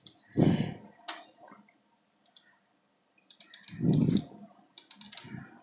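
A few scattered computer mouse clicks, with two louder soft, low thuds, one about a second in and one near four seconds in.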